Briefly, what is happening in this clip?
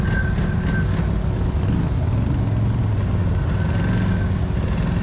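Polaris Scrambler XP 1000 ATV's twin-cylinder engine running steadily at low speed off-road, heard from the rider's seat.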